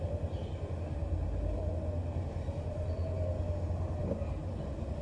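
Electric commuter train running on the adjacent line: a steady low rumble with a hum on top.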